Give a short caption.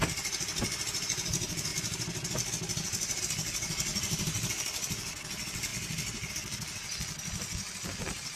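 Kawasaki Vulcan S's 649 cc parallel-twin engine idling steadily.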